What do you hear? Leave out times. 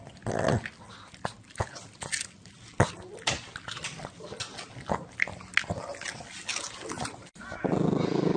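A pug making scattered short clicking and snorting noises.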